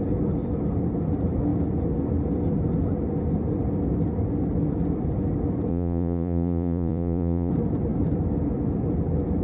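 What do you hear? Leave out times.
Steady cabin noise of a jet airliner in flight, heard from a window seat: an even, low rushing of engines and airflow with no change in level.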